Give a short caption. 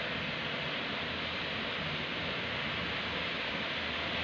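A small steam tank locomotive venting steam: a loud, steady hiss with no chuffing rhythm, coming from the steam clouding around the front of the engine.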